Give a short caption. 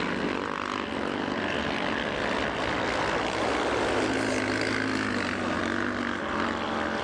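Racing ATV engines revving hard and running at high speed, their pitch rising and falling as the quads pass and change throttle, with several engines heard at once.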